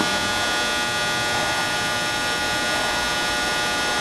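Steady electrical hum from a powered-up CNC vertical mill, a set of unchanging tones with no pitch change and no knocks.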